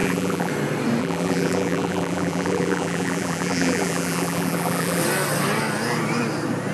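Electric RC aerobatic plane's Motrolfly 2820 brushless motor and Xoar 13x7 propeller buzzing, the pitch rising and falling again and again as the throttle is worked to hold it in low hovers and knife-edge passes.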